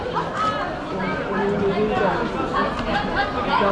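Chatter of a crowd of schoolchildren: many voices talking at once and overlapping, none standing out.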